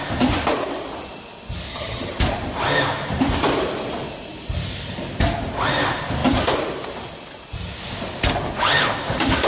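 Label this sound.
thermoforming machine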